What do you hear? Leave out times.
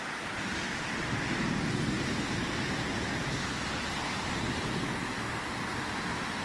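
Heavy rain pouring down on a city street: a steady hiss, with cars swishing through on the wet road.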